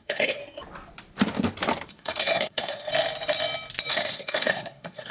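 Ice cubes dropping one after another into a drinking glass, clinking, with the glass ringing on after the hits.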